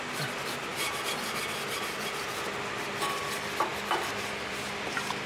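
A small hand wire brush scrubbing back and forth on the engine block's sump mating surface, scouring off old hardened silicone sealant. Two sharp clicks a little past three and a half seconds in.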